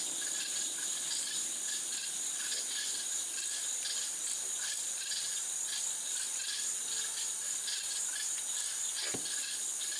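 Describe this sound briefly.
Steady night chorus of crickets and other insects, a dense high trill with an even, rapid pulse.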